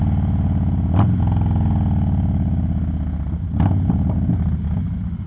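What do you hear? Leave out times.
Harley-Davidson Dyna Low Rider S V-twin engine pulling away and accelerating up through the gears.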